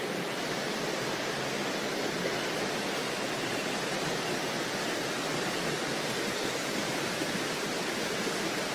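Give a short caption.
Steady, unbroken rushing of running water, like a nearby stream.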